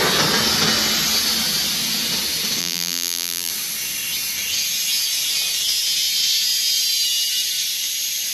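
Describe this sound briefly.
Steady high-pitched chorus of cicadas in tropical forest.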